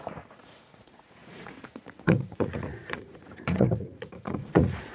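Kayak paddle being handled and dipped into the water: several light knocks and splashes about a second apart, starting about two seconds in, with a hissing splash near the end.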